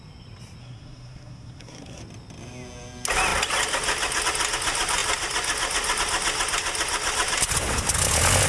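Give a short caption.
Open-frame Breezy homebuilt airplane's pusher aircraft engine being started.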